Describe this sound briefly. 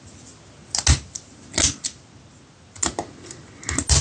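Brass Lockwood padlock clicking sharply as it is picked open and handled.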